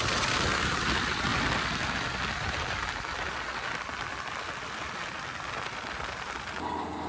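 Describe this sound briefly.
Diesel tractor engines running steadily as they pull loaded trolleys, heard in a string of separate clips.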